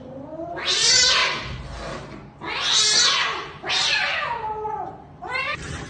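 Cornered kitten hissing repeatedly at a larger cat in a defensive standoff, several harsh hisses about a second apart with drawn-out yowling tones between them.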